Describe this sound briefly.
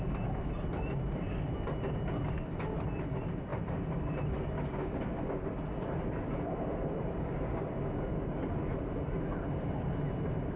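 An R42 New York City subway car running on elevated track, heard from inside at the front window: a steady rumble with wheels clattering over the rail joints, and a thin steady high whine above it.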